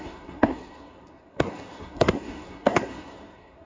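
Aerial fireworks bursting overhead: about six sharp bangs in the first three seconds, each trailing off in a rolling echo, the later ones coming in quick pairs.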